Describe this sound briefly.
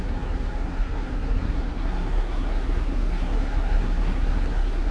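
Diesel bus engines idling: a steady low rumble.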